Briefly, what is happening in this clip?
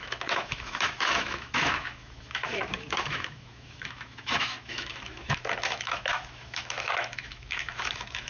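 Clear plastic toy packaging crinkling and tearing as it is pulled open by hand.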